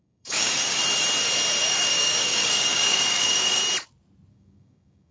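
A small motor running with a steady high whine for about three and a half seconds, starting and cutting off abruptly.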